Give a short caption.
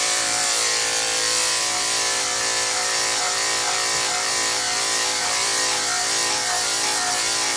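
Electric dog grooming clippers with a #10 blade running steadily while shaving through a heavily matted coat. Mats this thick quickly dull the blade.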